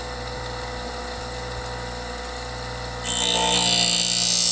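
Wolff Twice As Sharp scissor sharpener's motor running with a steady hum. A little over three seconds in, a scissor blade is put to the spinning cutting wheel and a loud, hissing grind starts abruptly.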